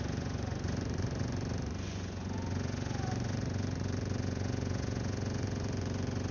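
Bus engine idling steadily with a loud rattle, heard from inside the passenger cabin; the exhaust is slightly blown.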